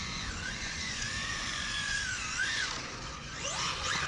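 Battery-powered Kyosho Charger RC car's electric motor whining as it is driven, the pitch wavering with the throttle. Near the end it sweeps up and down in pitch as the car accelerates and backs off.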